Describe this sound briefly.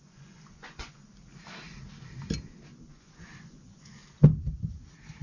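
Steel splined transfer-case shafts and small parts handled on a workbench: light clinks and rattles.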